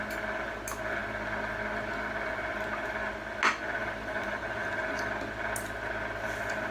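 Eating at a table: cutlery working on a plate and bowl with faint small clicks, and one sharp clack of a utensil against a dish about three seconds in, over a steady background hum.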